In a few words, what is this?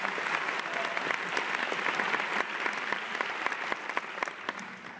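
applause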